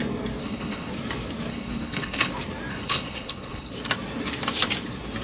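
Small clicks and taps as a Toshiba Satellite C640 laptop's cooling fan is handled and fitted back into place over its heatsink, with one sharp click about three seconds in.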